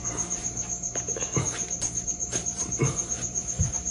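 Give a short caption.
A cricket trilling steadily in a high, evenly pulsing tone, with scattered faint clicks and cracks from crab shells being handled and picked apart.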